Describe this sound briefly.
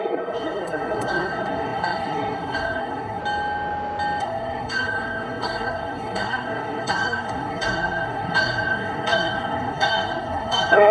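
Approaching freight train's lead diesel locomotive blowing its multi-chime air horn in two long blasts, a short one and a long one, the grade-crossing signal. Between the blasts the locomotives' diesel engines rumble, growing louder as the train nears.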